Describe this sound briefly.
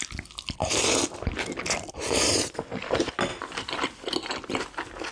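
Close-miked eating: crunchy bites and wet chewing of a bulgogi and fresh kimchi meal, as a dense run of small crunches and clicks.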